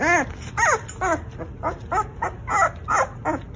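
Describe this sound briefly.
Young puppies whimpering.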